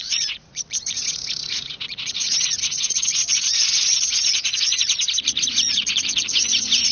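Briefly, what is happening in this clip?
Dense, noisy chorus of many small songbirds chirping and twittering rapidly over one another: a bird-lure (pikat) recording meant to call wild birds down.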